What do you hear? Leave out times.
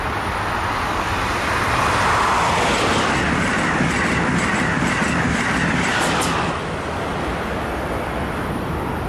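Amtrak Acela Express high-speed trainset passing at speed: a rush of wheel and air noise builds as it approaches, peaks with a rapid run of wheel clicks as it goes by.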